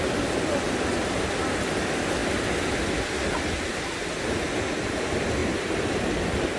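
Steady rush of sea surf on a beach, mixed with wind.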